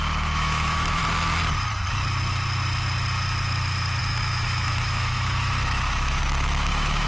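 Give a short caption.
Motorcycle engine running hard at track speed under heavy wind rush over the low-mounted onboard camera.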